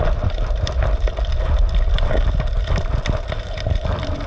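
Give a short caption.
Water sloshing and gurgling.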